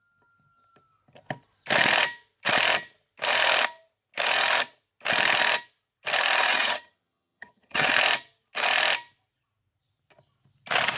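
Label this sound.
impact wrench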